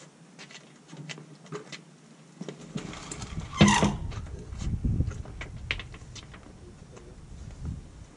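Heavy steel Cannon gun safe being tipped down onto a wheeled dolly: a loud clunk about three and a half seconds in as it comes down onto the dolly, then a low rumbling with a few knocks as it settles.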